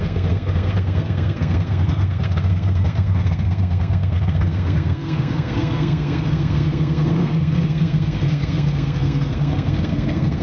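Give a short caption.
Classic cars' engines rumbling at low revs as they roll past, a deep steady engine note that steps up and down in pitch a few times.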